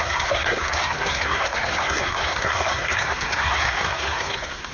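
Shallow woodland creek trickling and burbling over a stony bed, a steady babble of small splashes that cuts off near the end.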